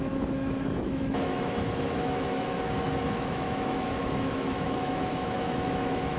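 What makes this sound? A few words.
ship machinery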